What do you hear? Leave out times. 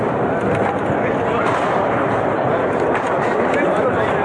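Sharp clacks of a foosball ball being struck and played on a Lehmacher table-football table, over a steady murmur of background chatter in a hall.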